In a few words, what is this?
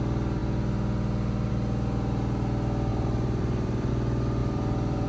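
machine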